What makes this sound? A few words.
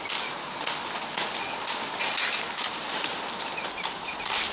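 plant stems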